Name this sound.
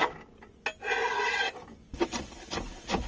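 frying pan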